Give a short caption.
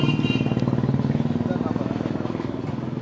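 A small vehicle engine, motorcycle-like, running close by with a fast, even beat.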